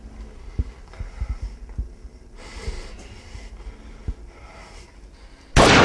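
A single handgun shot near the end, sudden and loud, dying away over about a second.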